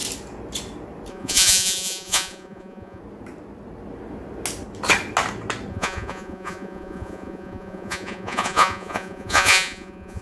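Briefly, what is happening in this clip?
Irregular sharp clicks and clacks of an airsoft gas-blowback rifle's metal magazine being handled and fitted to a GHK AKMS.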